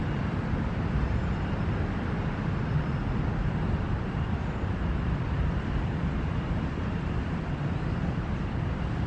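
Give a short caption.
Steady low rumble of city road traffic.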